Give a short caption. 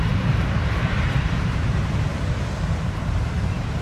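Airbus A320neo twinjet landing.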